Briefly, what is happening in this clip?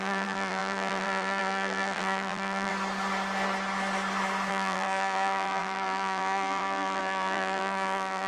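Electric leaf blower running steadily at full power: a constant motor whine over a loud rush of air, blowing dust out of an open server case. It is heard right at the blower's body.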